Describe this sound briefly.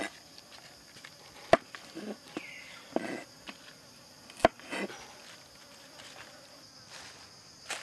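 Knife chopping bok choy on a wooden cutting board.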